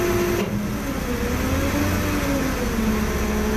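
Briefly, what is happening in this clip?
A crane's engine running steadily under load with a held tone.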